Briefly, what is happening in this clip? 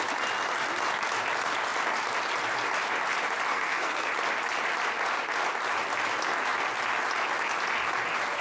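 Audience applauding. The clapping breaks out all at once and carries on steadily.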